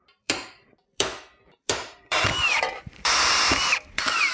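Three sharp knocks on a steel electrical enclosure, then a cordless power tool run in three short bursts, its motor whine dropping as each burst ends.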